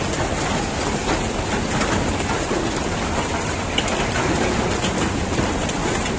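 Light rain falling: a faint, even hiss with a few scattered drip ticks.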